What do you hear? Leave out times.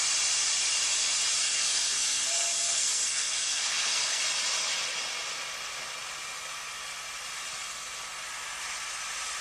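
Steam locomotive venting steam.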